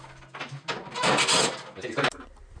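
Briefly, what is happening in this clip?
Empty metal cash-drawer housing being handled and stood up on its side on a table: a few knocks and scraping slides.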